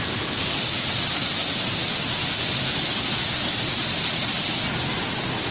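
Waterfall: falling water making a loud, steady, unbroken rush.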